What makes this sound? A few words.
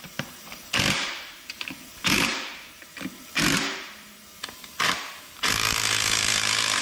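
power tool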